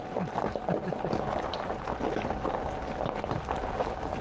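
Car rolling slowly on a gravel road: tyres crunching and popping over loose stones in irregular clicks and knocks, over a low steady engine and road rumble, with a faint steady tone above it.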